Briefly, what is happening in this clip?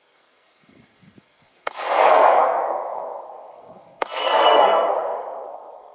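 Six single pistol shots fired slowly and deliberately, unevenly spaced, with the longest pause between the third and fourth.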